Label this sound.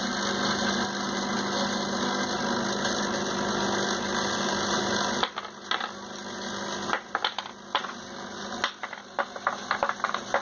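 bowl feeder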